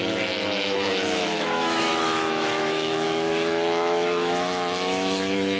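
A MotoGP racing motorcycle's four-stroke engine running at high revs, a loud sustained note that drops a little in pitch over the first second or so, then holds steady with small rises and falls.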